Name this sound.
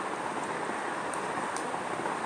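background noise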